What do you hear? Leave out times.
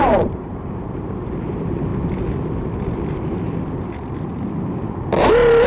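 Electric motor and propeller of a foam RC plane, heard from its onboard camera.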